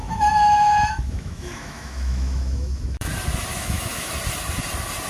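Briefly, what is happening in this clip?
Steam locomotive hissing.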